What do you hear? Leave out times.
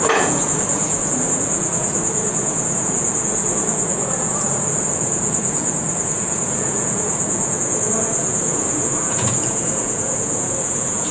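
Crickets trilling steadily in a high, even pitch, with a few sharp clicks and knocks.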